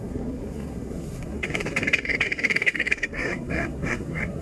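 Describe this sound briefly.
Duck quacking calls in two long, rapid chattering runs.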